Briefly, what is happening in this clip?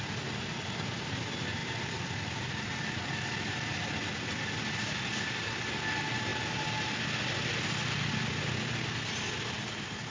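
Steady outdoor background noise: an even low hum with a constant hiss over it, the kind of sound an engine running at a distance makes.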